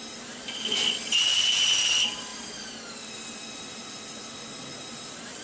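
Haas CNC lathe running with the spindle turning and coolant spraying. About a second in, the threading tool makes one pass along the steel thread, a loud high-pitched screech lasting under a second. This is a spring pass, a finishing pass at the same depth to clean up the thread.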